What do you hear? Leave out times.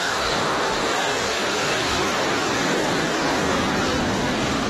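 Loud, steady rushing noise that overloads a model rocket's onboard camera microphone: the Binder Design Jackhammer I180 Skidmark motor burning and air rushing past the airframe in boost and climb.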